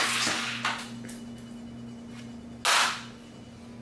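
Aerosol air-freshener can sprayed in two short bursts: a hiss at the start that fades over about a second, and another about three seconds in.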